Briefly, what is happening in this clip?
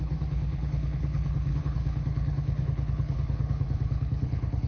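Suzuki SV650's 645 cc V-twin engine running steadily at idle.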